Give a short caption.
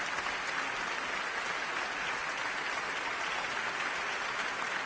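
Concert audience applauding, steady and dense.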